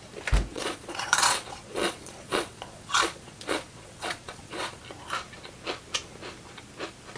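Crunchy chewing of a mouthful of Flamin' Hot Fritos corn chips, about two crunches a second. Near the end, a louder crinkle of the chip bag as a hand reaches back in.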